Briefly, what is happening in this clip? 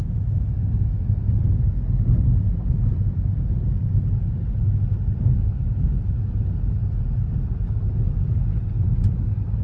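Road noise heard inside a moving car's cabin: a steady low rumble of engine and tyres on a gravel road.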